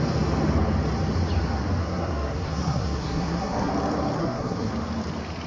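Four-engine Airbus A340 jetliner passing low overhead on approach with its gear down, a steady low jet rumble that slowly fades over the last few seconds.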